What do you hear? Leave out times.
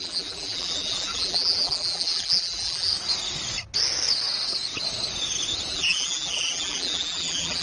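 Angle grinder with an abrasive disc grinding rust off a cast-iron printing press bed.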